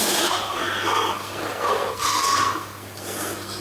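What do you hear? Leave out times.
A weightlifter's hard, forceful breaths through a set of seated chest presses.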